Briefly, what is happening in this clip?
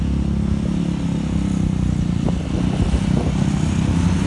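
Road traffic: a motor vehicle's engine accelerating.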